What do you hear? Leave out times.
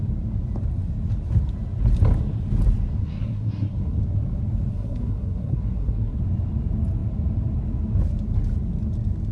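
Steady low rumble of a car's engine and tyres heard from inside the cabin while driving.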